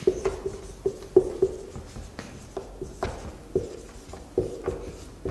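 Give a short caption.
Marker pen writing on a whiteboard: a run of short, irregular strokes and squeaks as words are written.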